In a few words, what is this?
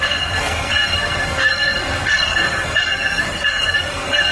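locomotive bell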